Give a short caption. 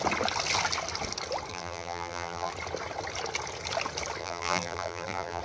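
Spring water trickling and splashing as a small stream, welling from under a rock.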